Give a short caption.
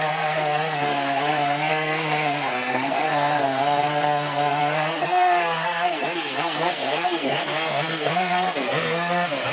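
Chainsaw cutting through wood, its engine note wavering up and down as it works.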